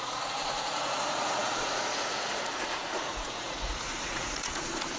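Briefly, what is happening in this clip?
A passing road vehicle.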